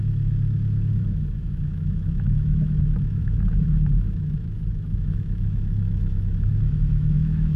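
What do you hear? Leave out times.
Land Rover Discovery's engine running at low revs as it crawls over rough, rutted ground, its note stepping up and down with the throttle, heard through the bonnet.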